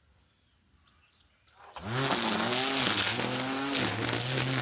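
String trimmer (weed eater) switching on about two seconds in and cutting weeds, its whirring pitch dipping and recovering as the line bites into the growth.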